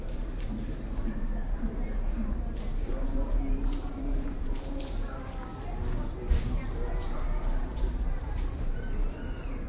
行天宮, Taipei City - Walking in the temple
Walking in the temple, Environmental sounds
Binaural recordings